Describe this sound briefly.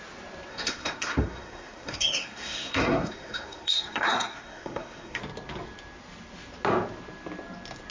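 Kitchen handling noises: scattered knocks and clinks of glasses, a moka pot and a jar set down and picked up on a countertop.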